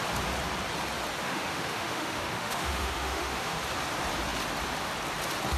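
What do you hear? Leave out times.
Steady rushing wash of swimming-pool water: swimmers' front-crawl strokes and kicks churning the water into an even splashing noise.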